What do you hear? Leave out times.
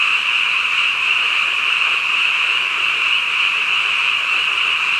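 Dense chorus of many frogs calling at once, merging into a steady, unbroken din.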